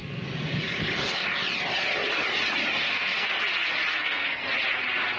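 L-class sugar-propellant rocket motor burning through lift-off and boost: a loud, steady, hissing roar that swells over the first second and then holds, its tone sweeping downward as the rocket climbs.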